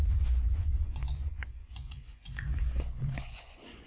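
A handful of soft, irregular computer keyboard keystrokes over a faint low hum, as a short word is typed and the file is saved and run.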